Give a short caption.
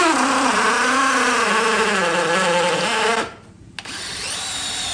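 DeWalt 20V Atomic DCD709 brushless hammer drill, in hammer drill mode, boring an auger bit into stacked framing lumber.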